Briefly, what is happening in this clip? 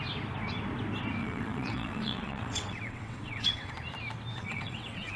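Backyard songbirds chirping and trilling steadily, with a few short sharp snaps standing out.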